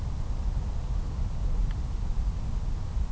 02:00 Berlin, Tempelhofer Feld
Deutschland